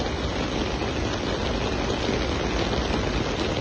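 Steady wind noise buffeting the microphone, with surf washing on the rocky shore beneath it.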